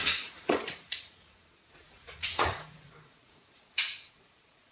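About half a dozen short, sharp knocks spread out, with silence between them, in a small room.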